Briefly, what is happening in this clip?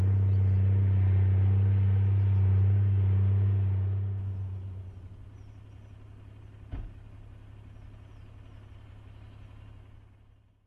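Mercedes-Benz Unimog U1700L's straight-six diesel engine droning steadily under load as the truck climbs a steep dirt hill, heard from inside the cab.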